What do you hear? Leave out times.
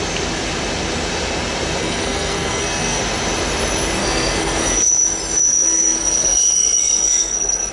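V/Line N class diesel-electric locomotive hauling passenger carriages, drawing into a station and growing steadily louder as it approaches.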